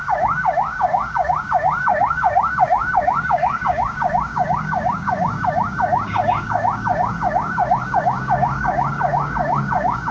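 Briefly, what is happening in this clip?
Ambulance siren on its fast yelp setting.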